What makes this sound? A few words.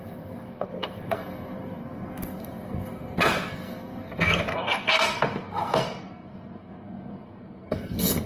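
ratchet wrench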